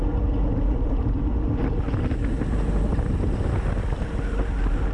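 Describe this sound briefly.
Wind rushing over the microphone of a handlebar-mounted camera on a road bike at speed, with the tyres humming on the asphalt; steady.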